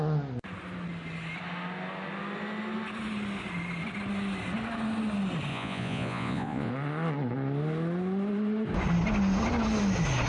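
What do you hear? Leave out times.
Škoda Fabia rally car's turbocharged 1.6-litre four-cylinder engine revving hard, pitch climbing and dropping again and again through gear changes and lifts, with tyres squealing through the hairpins. The sound comes in several passes joined by abrupt cuts.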